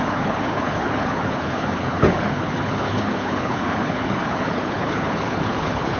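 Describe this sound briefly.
Steady rumble of trains and yard noise as a freight train's container wagons roll away.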